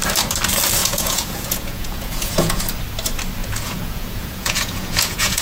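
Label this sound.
food spreading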